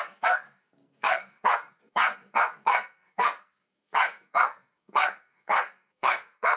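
A dog barking: a string of about fourteen short, sharp barks, roughly two a second, that stops shortly before the end.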